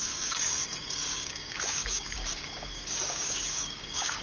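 Insects, crickets or cicadas, buzzing in a high, steady band that breaks off and starts again several times, with a few faint clicks.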